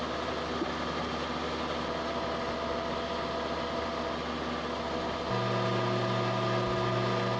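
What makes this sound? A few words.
milling machine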